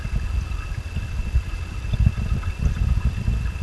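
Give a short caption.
Underwater sound picked up by a GoPro Hero 3 Black sealed in its waterproof housing and submerged in a pond: a low, fluctuating rumble of water moving around the housing, with a thin steady high whine and a few faint scattered ticks.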